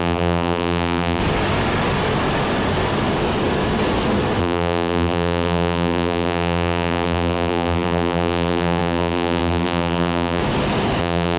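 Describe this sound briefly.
Mustard greens packaging machine running steadily: a constant mechanical noise with a low hum under it, unchanging throughout.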